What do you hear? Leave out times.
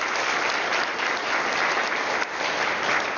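Audience applauding in a large hall.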